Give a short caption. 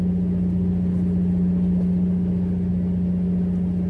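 Fishing boat's engine running steadily: a loud, even, deep drone with a constant hum, and a few faint clicks over it.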